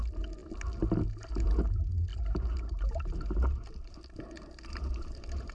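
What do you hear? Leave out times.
Water sloshing and gurgling close to the microphone.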